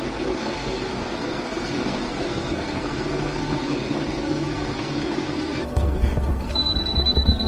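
Water running steadily into a plastic jug and being poured from it into the filling bowl of a Midea WAHIN mini dishwasher. Near the end the dishwasher sounds a steady high beep, the signal that its 5-litre water tank is full.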